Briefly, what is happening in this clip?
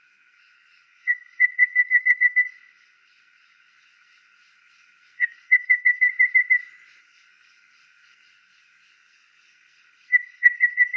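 Golden babbler singing.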